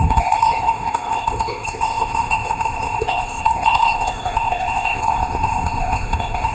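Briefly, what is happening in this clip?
Many small bells clinking and jingling without a break.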